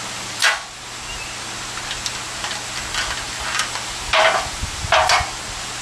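A sharp knock about half a second in, then a few faint taps and two louder knocks about a second apart near the middle, with a low rumble under the later part: tools and framing material being handled during construction work.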